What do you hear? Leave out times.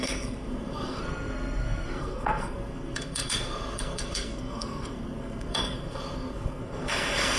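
Sharp metal clinks and knocks of an espresso portafilter and barista tools being handled at the espresso machine.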